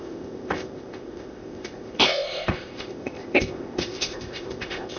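Two dogs tussling on a dog bed: one loud, short, harsh vocal outburst from a dog a little over two seconds in, then scattered light clicks and taps of paws and movement.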